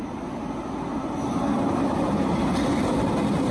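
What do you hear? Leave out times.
Bucharest Metro Bombardier Movia 346 train pulling into an underground station.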